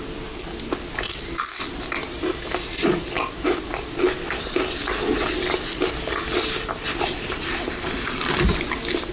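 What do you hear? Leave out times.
Soft, close-up chewing and mouth sounds of a person eating rumali roti and mutton tikia by hand, with many small clicks and a few sharper crunches.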